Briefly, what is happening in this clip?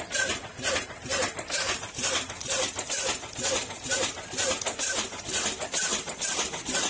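Ruston Hornsby single-cylinder horizontal diesel engine running steadily while it drives a flour mill through belts.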